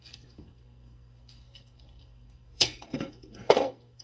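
Sharp metallic clicks and scrapes of a metal pick and soldering-iron tip working at a power transistor's leads on a circuit board, prying up the emitter leads during desoldering. The two loudest come about two and a half and three and a half seconds in, over a steady low hum.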